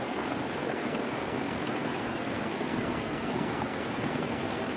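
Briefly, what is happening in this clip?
Shallow river rapids rushing steadily over rocks.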